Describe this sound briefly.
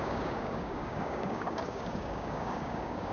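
Shallow seawater washing and lapping over rocks at the shore, with wind rumbling on the microphone.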